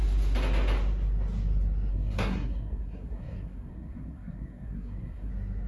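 Lift car travelling upward with a steady low rumble, its loose wall mirror panel rattling and knocking against its mounting, the sharpest knocks about a second and just under two and a half seconds in.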